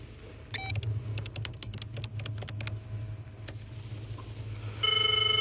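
A telephone being dialed: a string of light, uneven clicks, then a steady ringing tone on the line for about a second near the end.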